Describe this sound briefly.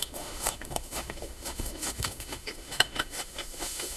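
Close-miked crunchy chewing of a mouthful of shredded leafy salad: irregular crisp crackles and crunches all the way through.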